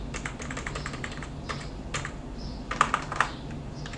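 Typing on a computer keyboard: a quick, irregular run of key clicks, with a few louder strokes about three seconds in.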